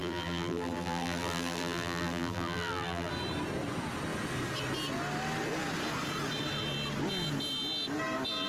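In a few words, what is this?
motorcycle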